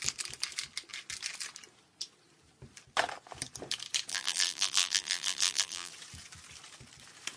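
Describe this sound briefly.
Cosmetics being handled at a counter: several bursts of rustling and crinkling from makeup pouches and packaging, with small clicks and taps of containers between them.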